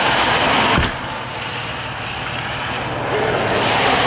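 Strong wind rushing over the microphone, with a steady low engine hum underneath, typical of a chase vehicle idling. A single sharp low thump about a second in, after which the rush drops back and then builds again.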